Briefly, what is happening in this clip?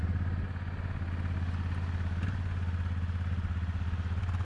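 Small waves washing up on the sand.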